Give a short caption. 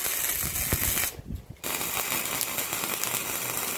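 CUT60 air plasma cutter cutting steel: a loud, steady hiss of the arc and air jet, stopping and restarting several times with short pauses between cuts.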